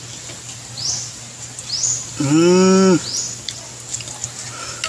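A man's drawn-out voiced hum, an "mmm" of relish while eating soup, lasting under a second about halfway through.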